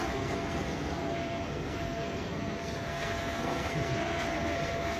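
Steady low rumble and hum of a London Underground platform, with a faint constant whine.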